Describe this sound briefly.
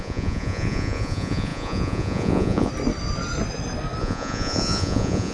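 Wind and road rumble from riding.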